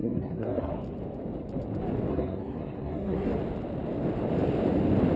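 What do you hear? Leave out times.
Wind buffeting the camera microphone in paraglider flight.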